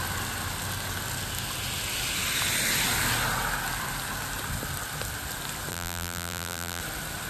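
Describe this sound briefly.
Steady rain falling.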